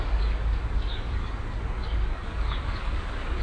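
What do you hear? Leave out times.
Outdoor ambience bed: a steady low rumble with short bird chirps scattered throughout.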